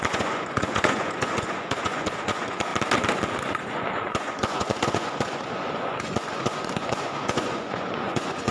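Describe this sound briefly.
Fireworks going off in a dense, continuous barrage of rapid cracks and pops from aerial bursts, with no let-up, and a steady high tone running underneath.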